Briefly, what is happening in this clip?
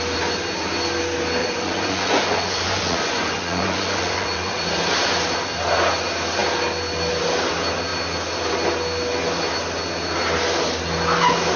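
Upright vacuum cleaner running steadily as it is pushed over a hard floor, its motor giving a steady whine over the rush of air.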